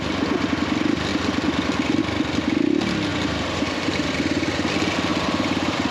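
Small single-cylinder pit bike engine running at low speed close to the microphone, together with a ride-on lawnmower engine just ahead. The revs swell and fall away about two and a half seconds in.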